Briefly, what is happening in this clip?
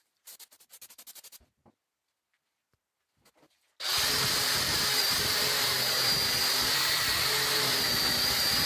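Power drill spinning a wire-brush wheel against a rusty steel file, scrubbing the rust off the teeth.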